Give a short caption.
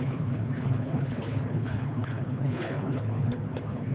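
Steady low mechanical drone of a commercial kitchen's ventilation hood fan, with a few scattered knocks and clinks of metal kitchenware.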